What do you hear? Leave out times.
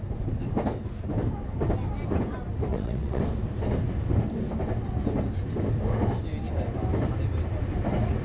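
Meitetsu electric commuter train running along the line, heard from inside the front car: a steady low rumble of wheels and running gear with repeated clicks and knocks as the wheels pass over rail joints.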